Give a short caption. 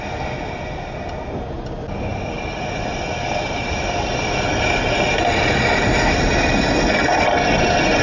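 Trolley pole of a PCC streetcar running along the overhead wire: a steady scraping whir from the pole's contact on the wire, with a few sharp clicks as it passes wire fittings.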